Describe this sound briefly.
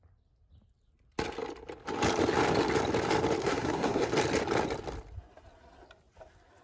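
A brief hush.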